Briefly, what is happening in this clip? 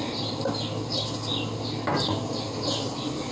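Light, scattered taps and clicks against an aluminium ring mold, about eight in all, as slices of palm heart are set into it by hand.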